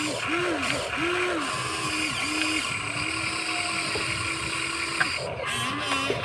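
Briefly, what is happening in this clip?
Electric motors of a Huina 1593 remote-control excavator whining in a string of short runs as the boom and bucket move, each run rising in pitch as it starts and falling as it stops.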